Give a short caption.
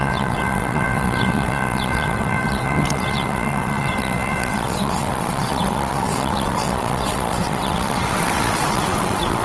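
BNSF freight train rumbling along the rails, slowly fading.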